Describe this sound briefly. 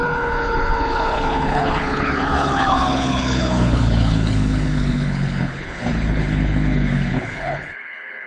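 Fire engine passing with its siren sounding: one long siren tone that slides slowly down in pitch.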